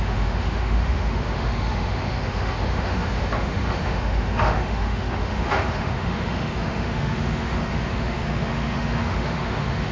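Diesel engines of Hitachi hydraulic excavators running steadily while digging, with a few short knocks about four and a half and five and a half seconds in.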